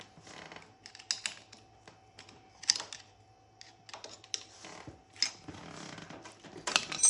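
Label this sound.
metal parts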